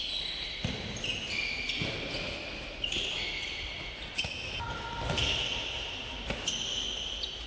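Handball practice on an indoor court: a handball bouncing and smacking into hands in sharp thuds, over frequent short, high squeaks of sneakers on the hall floor.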